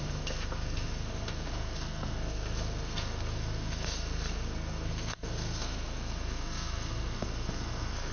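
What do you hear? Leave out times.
A motor vehicle engine idling steadily with a low hum, under a constant hiss of rain.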